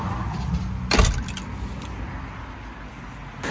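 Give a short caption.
A door's nightlatch clicks sharply as it is turned.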